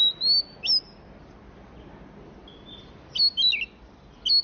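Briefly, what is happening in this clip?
Oriental magpie-robin singing.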